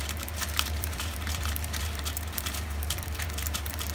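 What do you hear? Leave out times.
Budgerigars pecking and husking seed on newspaper: many small beak clicks and taps on seed and paper.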